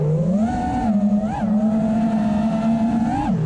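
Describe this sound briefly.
A 5-inch FPV quadcopter's 2207 brushless motors and propellers whining, the pitch rising and falling with the throttle: a steady hum broken by several quick throttle punches.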